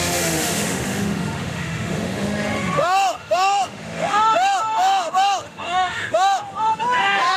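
Motorcycle and car engines running in slow, crowded convoy traffic. From about three seconds in, a quick series of short, high rising-and-falling sounds, about two a second, rises above the engines.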